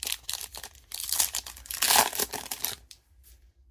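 Foil wrapper of a Panini Prizm football card pack crinkling and tearing open as it is ripped by hand: a run of crackles for about three seconds that stops shortly before the end.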